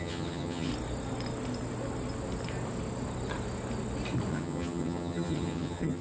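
Crickets trilling faintly and steadily on one high note over quiet outdoor ambience, with a few light clicks and a soft knock near the end before the sound cuts off.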